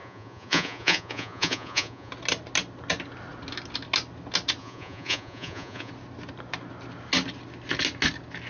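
Irregular light clicks and taps of hard plastic parts being handled: the black plastic frame halves and small pieces of a disassembled toy cap gun knocked and fitted together by hand, with two sharper clicks near the end.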